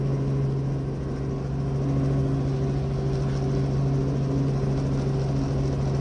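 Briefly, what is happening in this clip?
Small helicopter's engine and rotors running steadily in flight, heard from inside the cabin as a loud, even drone with a strong low hum.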